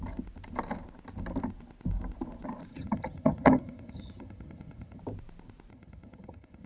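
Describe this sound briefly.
Knocks, clicks and rustles of fishing tackle being handled in a plastic kayak.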